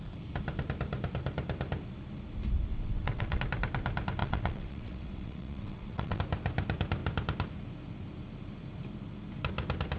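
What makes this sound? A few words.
machine gun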